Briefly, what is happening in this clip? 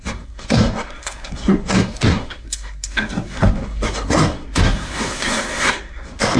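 Plasterboard being broken and torn off a timber stud wall.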